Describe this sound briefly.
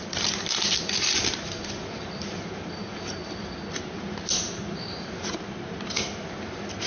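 A trading card booster pack wrapper being torn open and crinkled.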